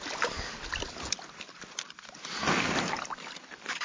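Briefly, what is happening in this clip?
Water splashing and sloshing in an ice-fishing hole as a hooked bluegill is pulled up through it, with scattered clicks of slush and ice.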